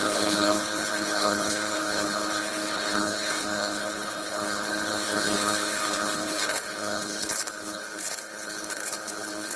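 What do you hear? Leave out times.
Hydraulic cylinder welding machine running through a weld: a steady hum over a hiss.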